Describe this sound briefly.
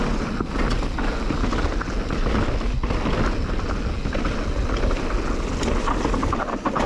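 Mountain bike riding a dirt singletrack: steady rush of wind over the microphone and tyres rolling on the trail, with a few brief knocks as the bike rattles over bumps.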